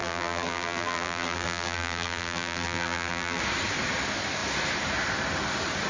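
Heavy storm rain and wind beating against a high-rise window, heard from inside: a loud, steady hiss.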